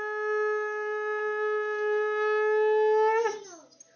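Conch shell (shankha) blown in one long, steady note. The note wavers and breaks off about three and a half seconds in.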